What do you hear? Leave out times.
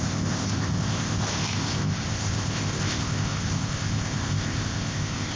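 Steady rumbling background noise, heaviest in the low end.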